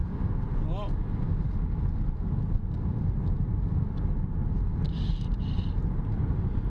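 Steady low road and engine rumble inside a moving car's cabin. A man's voice goes "ooh" about a second in, and near the end he sings a long note that slides downward.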